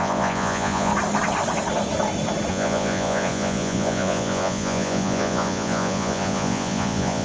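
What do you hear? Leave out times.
A 200 A Thermal Dynamics Ultra-Cut XT plasma arc on a CNC table cutting 10 mm mild steel: a steady rushing noise full of fine crackle, with a low steady hum underneath.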